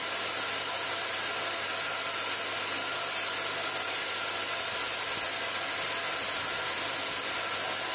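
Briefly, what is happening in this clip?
Gravity-feed paint spray gun hissing steadily as it sprays paint onto a car's door panel, with a steady motor hum underneath.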